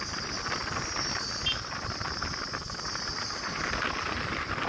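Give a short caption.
Wind buffeting the microphone and road noise from a car driving with its sunroof open, with a steady high hiss over the rumble.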